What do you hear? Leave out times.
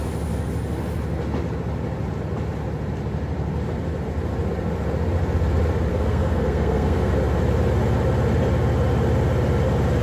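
MR diesel multiple unit running along the track, with a steady low engine drone and wheel noise.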